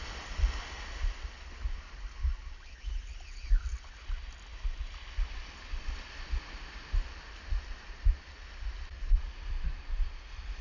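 Surf breaking and foamy wash running up a sand beach, a steady hiss, with irregular low thumps throughout.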